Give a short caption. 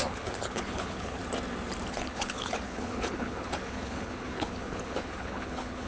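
Close-miked chewing of a mouthful of food.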